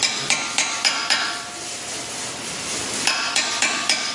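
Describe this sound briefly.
Light metal-on-metal taps of a claw hammer driving the brake pad retaining pin through a Porsche Cayenne front brake caliper.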